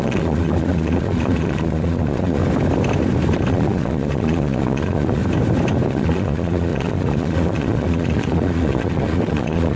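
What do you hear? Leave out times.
Hitachi SF-160KJS top-load washing machine in a test spin, its drive motor turning the V-belt and transmission pulley with a loud, steady whir.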